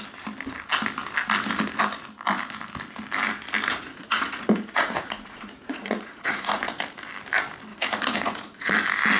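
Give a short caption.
Irregular rustling and small plastic clicks and knocks as hands push wiring-harness connectors into rubber grommets behind a motorcycle's front fairing.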